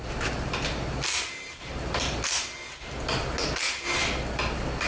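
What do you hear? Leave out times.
Hand tool working the valve-body bolts of a 41TE (A604) automatic transaxle.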